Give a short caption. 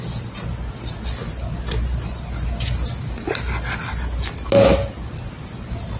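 Hands handling and folding EVA craft foam petals on a cutting mat: soft rustling and rubbing, with scattered light taps and clicks.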